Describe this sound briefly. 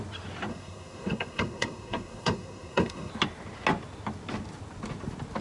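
Irregular sharp plastic clicks and taps as hands work at the frame and winder of an old Fiamma plastic roof vent to free it.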